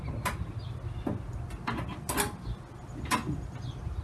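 Scattered sharp metallic clicks and clinks, about six in four seconds, from hand work on a car battery's cable terminals and hold-down bracket.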